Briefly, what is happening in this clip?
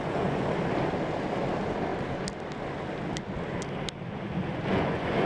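Heavy thunderstorm rain and strong wind gusts making a loud, steady rushing hiss.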